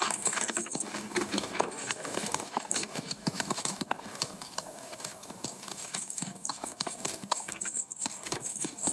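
Horse hooves clopping, with the irregular knocking and rattling of a horse-drawn wagon moving along a snowy country road.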